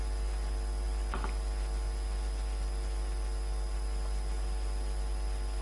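Steady electrical hum with a faint high-pitched whine, the background noise of the recording setup, with one brief click about a second in.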